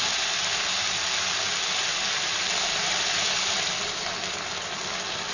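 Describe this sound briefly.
Shallots, tomatoes, dried red chillies and chopped vegetables sizzling in oil in a frying pan as they are stirred, with a few sharp clicks of the stirring utensil against the pan.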